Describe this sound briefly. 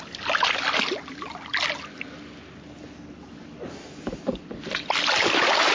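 Large wels catfish thrashing at the water surface on the line, throwing up irregular bursts of splashing.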